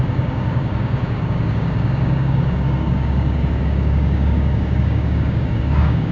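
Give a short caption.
A 2010 Navistar MaxxForce DT inline-six diesel runs at raised idle for a parked DPF regeneration.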